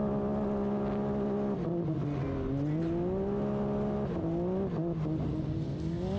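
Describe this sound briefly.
Side-by-side UTV engines running hard under race throttle, the pitch climbing and dropping again and again as the machines speed up and slow.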